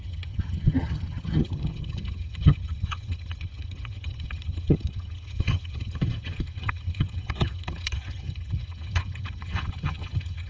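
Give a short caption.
Underwater water noise picked up by a submerged camera.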